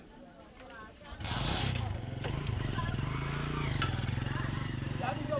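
A motorcycle engine starts about a second in, with a brief noisy burst at the start, then keeps running steadily, louder than the voices around it.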